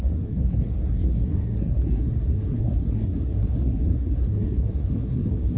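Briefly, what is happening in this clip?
Steady low rumble of cabin noise inside an Airbus A321 on final approach: its jet engines and the airflow over the fuselage.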